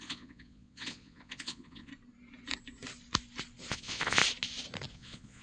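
Small handling noises of fingers working fine stripped wire leads and a small tape label: scattered faint clicks and rustles, with a short crackly rustle a little past three and a half seconds in.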